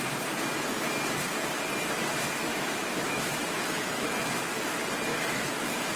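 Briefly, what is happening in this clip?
Corrugated-board printing machine running in production, a steady loud mechanical noise of rollers and sheets feeding through, with a faint high tone that comes and goes.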